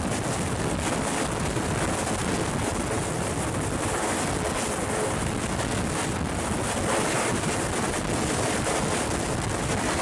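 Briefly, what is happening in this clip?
Sikorsky S-61 helicopter lifting off: its main rotor and twin turboshaft engines at lift-off power, a loud dense roar with heavy wind noise on the microphone.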